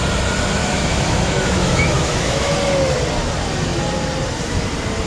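Diesel engine of heavy farm machinery running steadily under load, a constant low drone with faint shifting whines above it.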